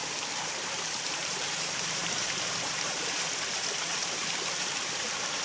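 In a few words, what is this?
waterfall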